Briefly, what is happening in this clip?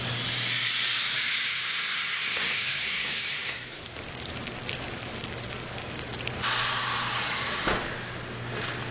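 Nurungji-making machinery humming steadily.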